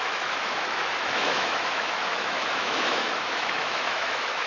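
A dense mass of farmed catfish splashing and thrashing at the pond surface as they feed, a steady wash of churning water.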